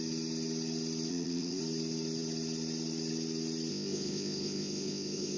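CNC nesting router running with a steady hum of several low tones and a high hiss, unchanged as its spindle head travels over the table.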